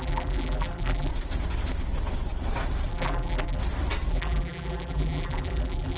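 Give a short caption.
GMC truck driving slowly over a bumpy dirt trail, heard from inside the cab: steady engine and drivetrain noise with frequent knocks and rattles.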